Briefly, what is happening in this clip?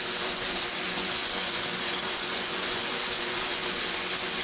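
Pickles electrocuted on household mains current through straightened coat-hanger wires, sizzling steadily with an electrical hum while they glow.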